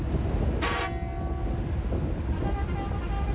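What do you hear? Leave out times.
Bus running at speed, heard from inside the cab as a heavy steady rumble.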